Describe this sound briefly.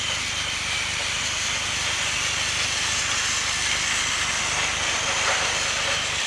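Steady whirring of battery-powered Plarail toy trains, their small motors and plastic wheels running on the plastic track.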